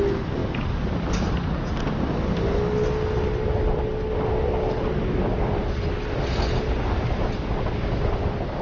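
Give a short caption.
Aprilia SXR 50 scooter's engine running while it is ridden at steady speed.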